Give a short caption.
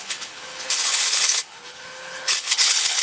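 Arc welding on steel square tubing.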